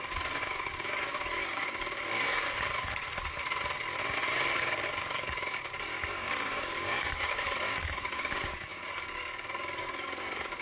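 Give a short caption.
Dirt bike engine running hard and revving up and down over rough trail, heard from a helmet-mounted camera.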